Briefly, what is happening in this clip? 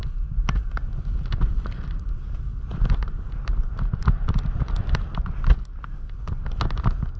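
Wind rumbling on a body-worn action camera's microphone as a snowboard rides over snow, with many sharp, irregular clicks and knocks from the board chattering and the camera rattling on its mount.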